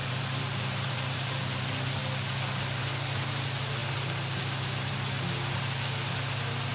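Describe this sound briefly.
Diced pork sizzling in its juices in a wok, a steady even hiss over a constant low hum.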